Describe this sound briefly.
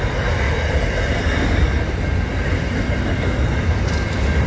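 Freight train wagons rolling past close by: a steady rumble of wheels on rail.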